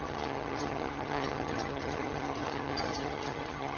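A silicone spatula stirring small whole fish through a thick, wet rice-and-spice paste in a bowl: soft squelching with irregular light clicks, over a faint steady hum.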